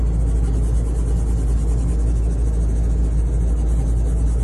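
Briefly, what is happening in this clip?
Wax crayon rubbing back and forth across a sheet of paper on a tabletop, a steady run of coloring strokes.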